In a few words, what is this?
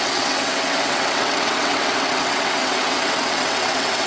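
drag car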